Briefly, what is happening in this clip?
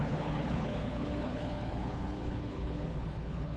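Heavy farm machinery with a diesel engine running steadily.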